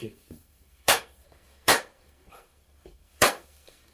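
Three sharp claps, the second about a second after the first and the third about a second and a half later, each with a brief ring of room echo.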